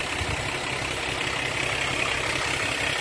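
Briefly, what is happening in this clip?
Isuzu 6HE1 straight-six diesel engine in a 1998 Isuzu Forward truck running steadily.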